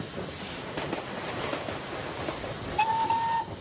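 Steam locomotive running, heard from the footplate as a steady hiss and rattle. About three seconds in, a short steam whistle blast sounds as one steady note lasting about half a second.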